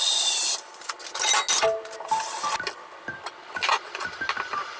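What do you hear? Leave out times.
Kitchen clatter.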